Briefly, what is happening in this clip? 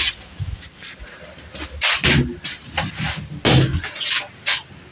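A wooden cupboard door being handled and shut.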